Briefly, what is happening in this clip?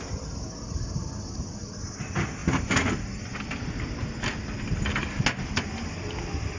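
Vending machine being worked: coins going into the slot.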